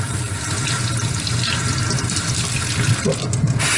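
Kitchen tap running into a stainless steel sink as the water is switched to cool; the rush of water grows suddenly louder just before the end.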